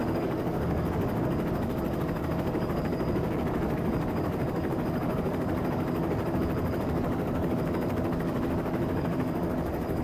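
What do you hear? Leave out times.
Loud, steady engine drone with a fast rattling pulse, holding even throughout.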